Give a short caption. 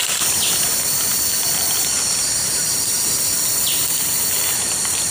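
Steady, high-pitched chorus of insects.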